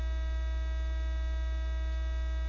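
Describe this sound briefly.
Steady electrical mains hum with a stack of higher overtones, running unchanged. It is noise in the stream's faulty audio chain, not a sound in the room.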